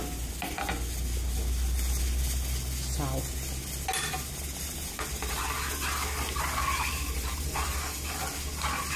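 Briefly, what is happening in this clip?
Wooden spatula stirring rice cooking in liquid in a metal pot.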